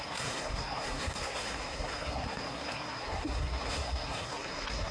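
Outdoor ambience: a steady high-pitched tone throughout, light scattered clicks and rustles, and low rumbles like wind on the microphone in the second half.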